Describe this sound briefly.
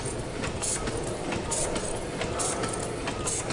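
1904 Sulzer tandem-compound steam engine running steadily at a slow, even pace, driving its flywheel generator.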